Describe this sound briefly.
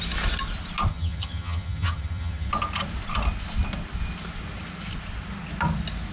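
Hand work on a pipe fitting: Teflon tape being wrapped on and the fitting handled and threaded in, heard as scattered small clicks, taps and rustles.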